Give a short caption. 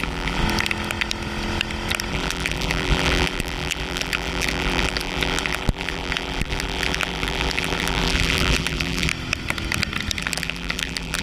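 Ducati Hypermotard's L-twin engine on the move.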